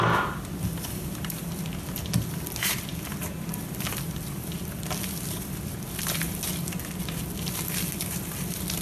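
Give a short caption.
Soft blue butter slime being folded and squeezed by hand as shaving cream is mixed in, giving a steady run of faint sticky crackles and small pops.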